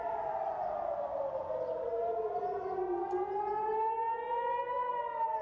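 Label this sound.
air raid siren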